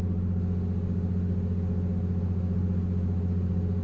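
Steady low drone of a ship's diesel machinery: a deep, even hum that holds one pitch and level throughout.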